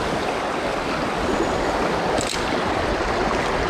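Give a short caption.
Steady rush of a small waterfall splashing into its pool.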